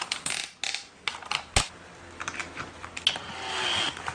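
Clicks, knocks and light metallic clatter of cordless hammer drills and a steel lag bolt being handled on a wooden beam, with one sharp knock a little under two seconds in. A short swelling noise near the end.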